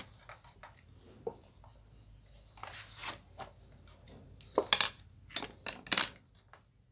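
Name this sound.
metal bracket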